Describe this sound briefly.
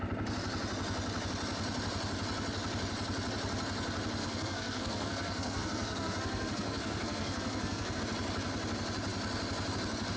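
ATV engine running steadily under way, a constant drone throughout.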